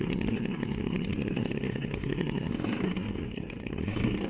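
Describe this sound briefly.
Radio-controlled Pilatus PC-6 Porter model's engine running at low throttle as the model taxis, its note rising and falling a little a few times with the throttle.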